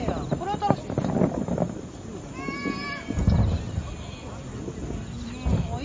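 Spectators' voices talking and calling out while distant fireworks go off, with a dull low boom about halfway through, just after a long drawn-out voice.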